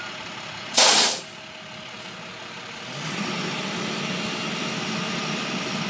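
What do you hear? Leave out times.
Tow truck's reversing alarm beeping steadily.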